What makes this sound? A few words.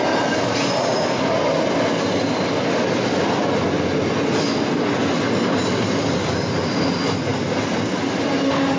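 freight train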